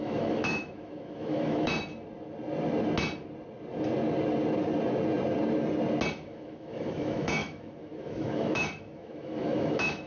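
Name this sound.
hammer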